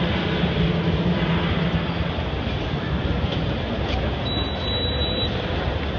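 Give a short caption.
Schindler escalator running while being ridden down, a steady mechanical hum and rumble of the moving steps.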